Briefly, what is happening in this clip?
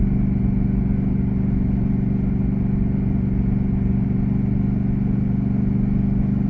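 Honda CRF1000L Africa Twin's parallel-twin engine under way.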